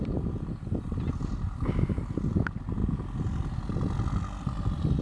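A backhoe loader's engine running steadily at a distance, under an uneven low rumble of wind buffeting the microphone. One sharp click about two and a half seconds in.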